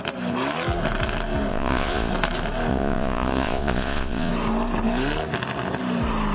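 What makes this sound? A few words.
car engine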